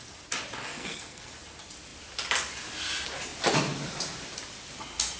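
Marker writing on a whiteboard: a handful of short scratchy strokes and taps, the loudest about three and a half seconds in.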